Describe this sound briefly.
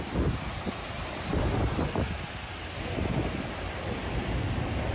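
Typhoon weather: heavy rain hissing steadily while strong wind gusts, buffeting the microphone in repeated low surges.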